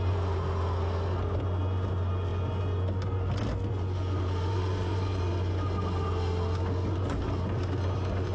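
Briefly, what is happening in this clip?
John Deere 675B skid steer engine running hard and steady, its pitch wavering slightly as the load changes, with a few knocks and crunches as the bucket breaks frozen manure and ice.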